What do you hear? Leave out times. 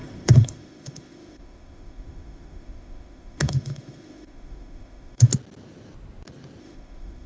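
Computer keyboard keys clicking as a command is typed.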